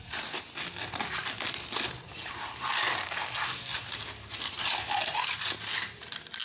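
Mason's trowel working wet concrete in a slab form: irregular gritty scraping and crunching as the mix is prodded to lift the reinforcing bar up into the middle of the slab, loudest around the middle.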